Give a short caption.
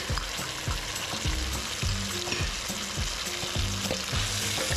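Food sizzling in a hot wok as a brown thickened sauce goes in over fried tofu and pork, with a wooden spatula stirring and scraping the wok.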